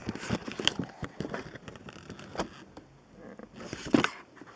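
Handling noise of toy packaging close to the microphone: irregular clicks, rustles and small knocks, with a louder knock about four seconds in.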